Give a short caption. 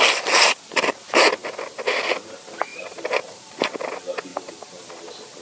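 Canary singing: a few short high whistled notes.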